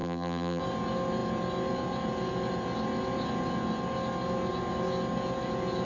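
Conveyor belt machinery running steadily: a constant motor hum with several held tones over a low, fast rattling rumble.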